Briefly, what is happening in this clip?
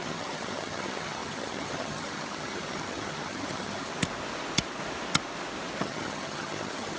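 Large knife chopping at an upright bamboo stick.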